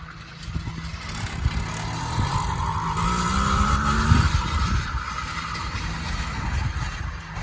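80cc two-stroke bicycle engine running under load as the motorized bike rides by. Its pitch climbs for a couple of seconds, peaking a little past the middle, then drops away.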